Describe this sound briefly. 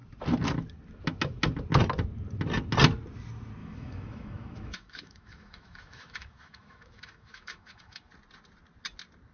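Irregular knocks, clunks and scrapes of a 12-volt portable air compressor being handled and shifted into place on its mount.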